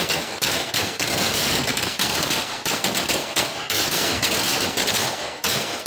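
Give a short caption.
Firecrackers going off in rapid succession, a dense continuous crackle of bangs with a few brief breaks.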